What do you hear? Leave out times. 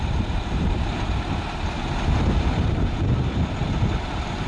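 International DT466 diesel engine of a service truck running steadily while the Liftmoore crane on its bed raises its boom.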